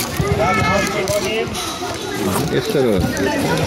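Voices calling out across an outdoor football pitch: children's high-pitched shouts to one another as they play, with no single voice close by.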